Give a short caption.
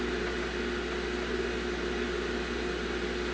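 Steady background hum and hiss of a small room.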